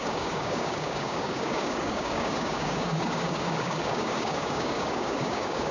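Steady rush and wash of water along the hull of an Elan 310 sailboat moving under sail.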